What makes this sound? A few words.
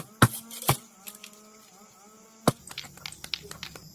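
rain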